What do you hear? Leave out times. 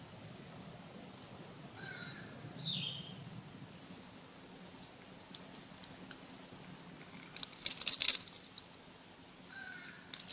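Eastern gray squirrel foraging in a pile of bird seed close by, with several bursts of crackly crunching and rustling of seeds.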